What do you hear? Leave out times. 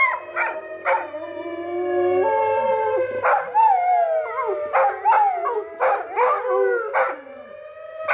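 Outdoor civil defense warning siren being tested.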